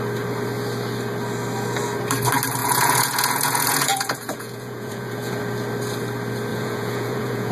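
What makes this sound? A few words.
sewing machine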